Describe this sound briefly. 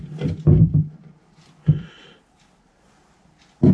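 A plaster cast being broken and pulled away from a welded steel-nut face mask: irregular bursts of crunching and scraping, with sharp knocks of the mask and plaster chunks on a wooden workbench.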